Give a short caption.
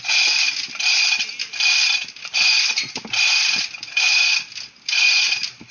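Manual chain hoist (chain fall) ratcheting as its hand chain is pulled hand over hand to lower a heavy load.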